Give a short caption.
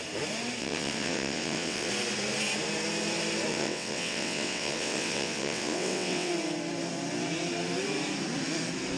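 A field of two-stroke Simson-engined pitbikes at a race start: engines running together and revving in rising and falling sweeps.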